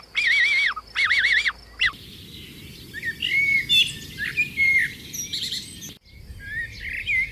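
A wooden blackbird call whistle blown in short, regular warbling phrases. About one and a half seconds in, a Eurasian blackbird sings back with varied fluting phrases, answering the whistle.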